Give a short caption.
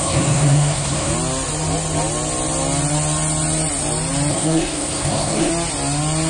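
Two-stroke gasoline chainsaw cutting into a large trembesi (rain tree) log. Its engine note keeps rising and dipping as the chain bites into the wood.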